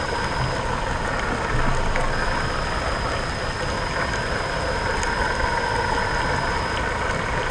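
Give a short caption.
Muffled underwater noise from a camera in its housing.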